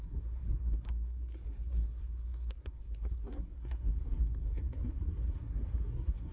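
Wind buffeting the microphone, a steady low rumble, with scattered sharp clicks and rattles throughout.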